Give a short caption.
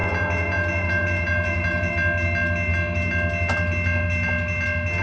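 Railroad crossing warning bell ringing steadily while the gates lower, with an approaching freight locomotive's horn sounding.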